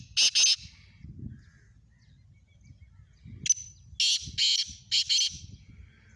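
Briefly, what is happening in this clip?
Black francolins calling in a contest.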